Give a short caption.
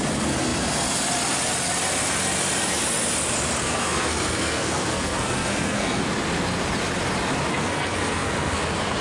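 Diesel engine of a Mercedes-Benz Arocs concrete mixer truck pulling away in slow, dense city traffic.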